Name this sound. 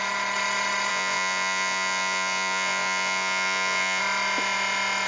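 desktop computer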